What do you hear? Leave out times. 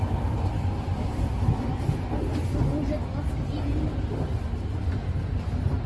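Running noise inside a moving double-decker passenger railway car: a steady low rumble of wheels on the track.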